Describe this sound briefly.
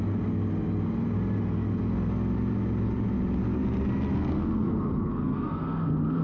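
Onboard sound of an NHSTRA modified race car's V8 engine at racing speed.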